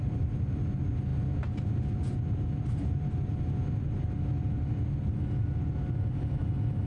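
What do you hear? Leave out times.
Cabin noise inside a Boeing 787-10 taxiing: a steady low rumble of the engines at low thrust.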